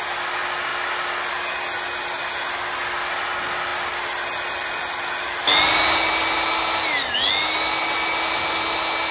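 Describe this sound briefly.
Electric drill spinning a glaze-busting hone in the cylinder bores of a Leyland 698 engine block.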